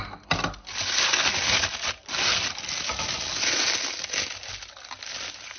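Thin plastic disposable piping bag, filled with melted white chocolate, crinkling steadily as it is handled and gathered closed, starting with a sharp crackle and easing off near the end.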